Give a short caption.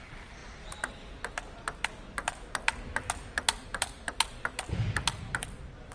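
Table tennis ball being hit back and forth in a warm-up rally, sharp clicks off the paddles and the table. There are two spells of quick, uneven hits with a short pause between them.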